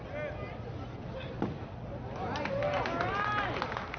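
A single sharp pop of a pitched baseball smacking into the catcher's mitt about one and a half seconds in, over faint chatter of voices in the ballpark.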